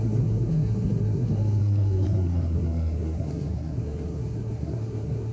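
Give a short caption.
Bus engine running, heard from inside the saloon as a steady low hum.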